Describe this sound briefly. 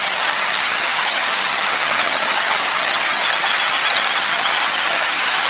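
Steady, even hiss like light rain, with a few faint ticks.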